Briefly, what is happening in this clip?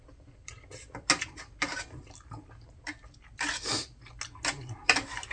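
A man chewing and eating food close to the microphone.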